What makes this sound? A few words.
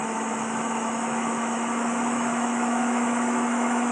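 food processor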